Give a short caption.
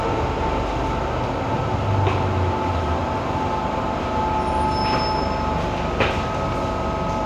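MTR M-Train (Metro-Cammell electric multiple unit) heard from inside the car running through a tunnel: a steady rumble of wheels and running gear with a steady whine and a couple of light clicks.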